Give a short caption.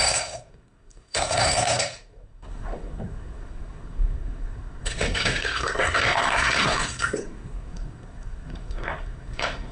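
Ice cubes dropped into a tall drinking glass in four clinking bursts of ice on glass.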